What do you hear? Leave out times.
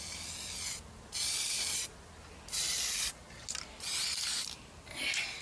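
Aerosol spray can spraying in about six separate hisses of varying length.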